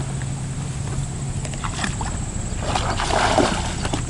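A border collie wading in shallow pond water, its legs splashing and sloshing faintly, loudest a little past the middle.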